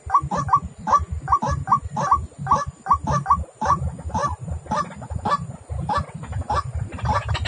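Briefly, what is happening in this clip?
White-breasted waterhen calling.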